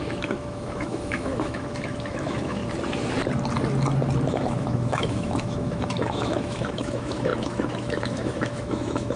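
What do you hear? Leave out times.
A boxer bitch licking a newborn puppy in its birth sac.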